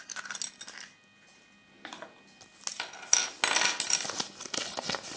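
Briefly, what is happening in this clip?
Hands handling a Kinder Surprise capsule and its small plastic toy: scattered plastic clicks and rattles.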